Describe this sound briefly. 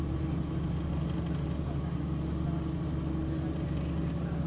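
Engine of a lake passenger boat running at a steady cruise, a low even hum, with water rushing past the hull.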